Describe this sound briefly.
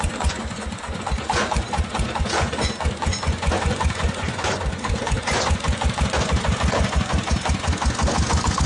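Single-cylinder diesel engine of a three-wheeled công nông dump truck chugging in a steady fast beat while the tipped bed unloads soil.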